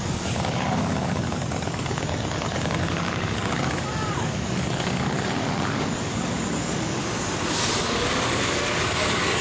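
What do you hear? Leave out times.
City bus engine running close by with a deep steady rumble, its pitch rising as it pulls away.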